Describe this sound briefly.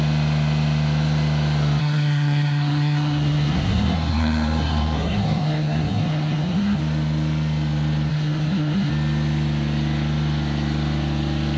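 John Deere 755 compact tractor's three-cylinder diesel engine running steadily at working throttle.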